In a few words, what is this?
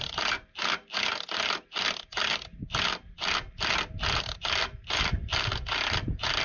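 hand tool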